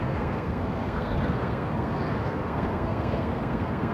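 Steady low rumbling outdoor background noise.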